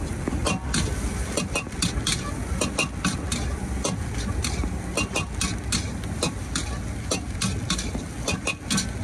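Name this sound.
spatula on wok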